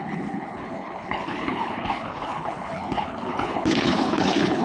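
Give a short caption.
Aerial fireworks display.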